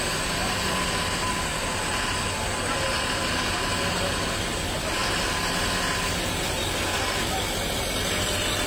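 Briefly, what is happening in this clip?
Heavy vehicle's engine running steadily under a constant wash of noise while driving through floodwater on a road.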